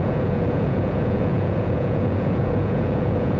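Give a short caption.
Cabin noise of an Airbus A320 airliner on approach: a steady roar of engines and rushing air heard from a window seat over the wing, with a steady hum-like tone running through it.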